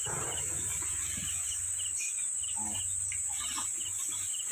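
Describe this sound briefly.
Forest ambience.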